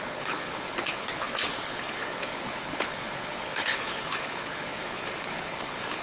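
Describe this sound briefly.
Light, irregular clicks and taps of plastic highlighters being handled and set in place in a pencil case.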